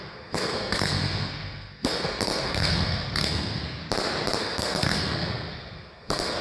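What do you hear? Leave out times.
Aerial fireworks from a consumer firework cake bursting overhead: a string of about sixteen sharp bangs, some singly and some in quick clusters, each trailing off.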